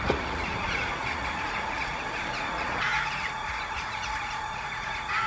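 A large flock of crows calling all at once, a dense chatter of short overlapping calls, over a low steady rumble and a held steady tone.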